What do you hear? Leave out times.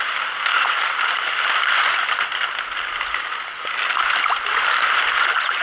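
Dry cattail and reed stems rustling and crackling as they are pushed aside and brushed against, with uneven swells in loudness and a few dull knocks.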